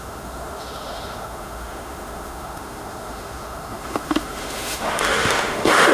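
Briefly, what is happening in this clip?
Footsteps and rustling on the forest floor.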